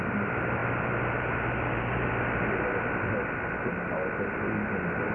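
A weak shortwave AM broadcast received on an Icom IC-R8600 in synchronous AM mode: steady static hiss, cut off above about 3 kHz by the receiver's filter, with a steady high whistle. A voice is barely audible under the noise.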